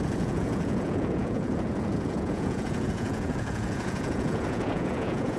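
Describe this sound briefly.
Small single-cylinder engine of a motorized snow tow idling steadily and without a break.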